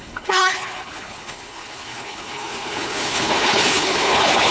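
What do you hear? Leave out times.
O-scale model of a Mumbai AC local electric train running on its track.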